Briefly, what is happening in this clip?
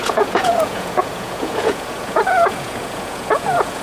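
A flock of brown hens clucking close up: short, sharp clucks in quick runs.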